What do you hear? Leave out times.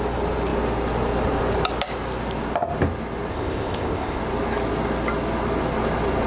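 Spatula spreading thick vanilla custard over vanilla wafers in a glass baking dish: continuous wet scraping and smoothing, with a few short clicks of the spatula against the glass.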